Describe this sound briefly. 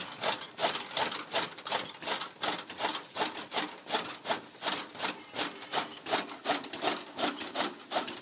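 A belt-driven chaff cutter chopping green fodder grass.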